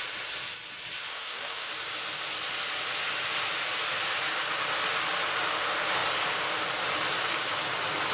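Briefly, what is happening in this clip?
Hot water poured from a kettle into a still very hot cast-iron roaster, boiling hard on contact with a steady hiss of steam and sizzling.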